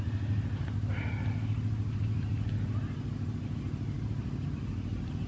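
A steady low rumble, with a faint click near the end.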